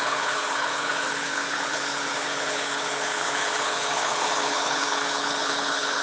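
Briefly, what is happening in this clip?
A power tool's electric motor running steadily with a hiss.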